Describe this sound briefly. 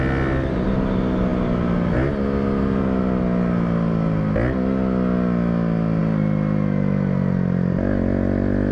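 Honda Sonic motorcycle with a swapped-in single-cylinder, four-valve Honda CBR150 engine, breathing through an exhaust fitted with a silencer, pulling hard.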